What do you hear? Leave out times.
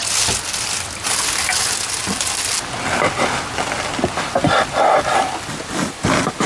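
A plastic bag rustling as a round loaf is drawn out of it.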